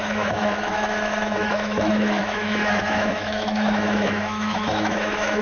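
Hand-held immersion blender running at a steady, even pitch in a glass bowl, puréeing an oily lemon, herb and spice marinade into a smooth liquid. It cuts off right at the end.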